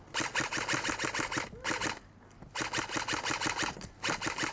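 Airsoft rifle firing on full auto in four rapid bursts of sharp mechanical clicks: a long burst, a short one, then two long ones.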